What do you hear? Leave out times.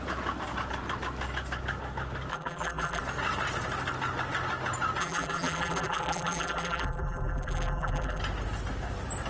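Diesel engine of a Komatsu D20P mini bulldozer running steadily at work.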